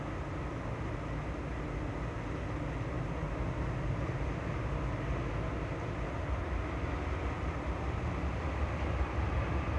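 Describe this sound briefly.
CSX diesel-electric freight locomotives approaching, a low engine rumble that grows steadily louder.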